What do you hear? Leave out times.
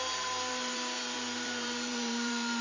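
Stripped-out washing machine drum and motor running flat out under no housing, smoking as it is run to destruction.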